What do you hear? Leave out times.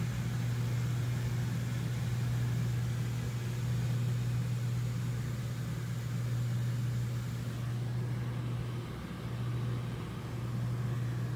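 Cessna 402C's twin turbocharged flat-six piston engines and propellers droning inside the cabin: a loud, steady low hum with the level wavering slightly.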